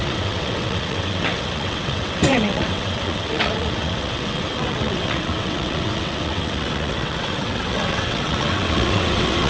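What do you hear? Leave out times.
A pickup truck pulling in and running with a steady hum.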